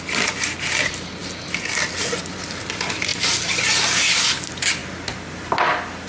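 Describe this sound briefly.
A flexible fillet knife sawing back and forth along a plastic cutting board as it slices a fish fillet off its skin, a run of short scraping strokes.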